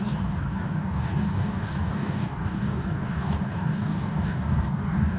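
A few soft rustles of cotton-gloved fingers rubbing and shifting on a matte-laminated rigid cardboard gift box, over a steady low hum.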